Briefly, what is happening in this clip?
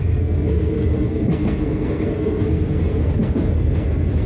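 Passenger train running along the track, heard from an open carriage window: a steady low rumble with irregular clicks of the wheels on the rails.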